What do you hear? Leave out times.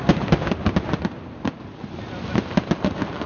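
Aerial fireworks bursting overhead: a rapid, irregular string of bangs and crackling pops.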